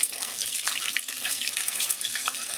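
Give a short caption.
Whole boiled, peeled eggs frying in hot oil.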